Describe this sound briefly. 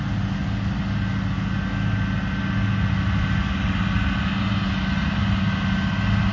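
Diesel engines of farm tractors, among them an International Harvester, running steadily under load while they pull round balers through windrows. The steady low hum grows louder as one tractor draws near.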